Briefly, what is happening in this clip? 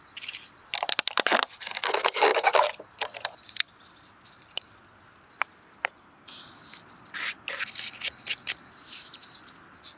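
Close-up handling sounds. First a run of sharp cracks and clicks as pill tablets are crushed.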